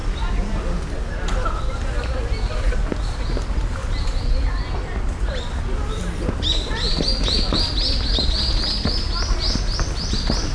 entrance, Royanji garden, Kyoto - soft rain of trees seeds
gardens sonority
stairs, steps, gravel path, people talking, trees, birds